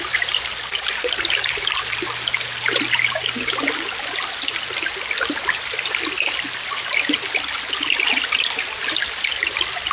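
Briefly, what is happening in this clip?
Stream water babbling and trickling over rocks, steady throughout.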